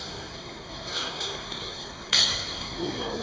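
Sharp metallic clinks of caving rigging hardware: a clink right at the start that rings briefly, a second about two and a half seconds later, and fainter taps between. A short voiced sound follows near the end.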